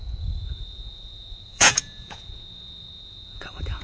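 A single sharp shot from an FX Impact M3 .357 PCP air rifle about two seconds in, followed by a few small clicks and some rustling near the end. A steady high whine runs underneath throughout.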